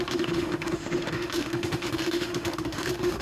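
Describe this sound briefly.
A wheel bearing and spline nut rattling and clicking inside a covered container of parts cleaner as it is swirled, with a steady hum alongside.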